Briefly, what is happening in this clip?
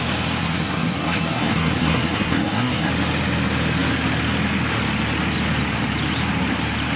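Sonalika DI-50 RX tractor's diesel engine running steadily under load as it pulls its implement through a flooded paddy field. The note stays even.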